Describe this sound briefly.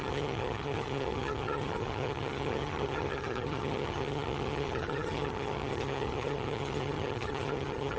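Coal truck's diesel engine running steadily under way, heard from inside the cab as a loud, even drone with road noise.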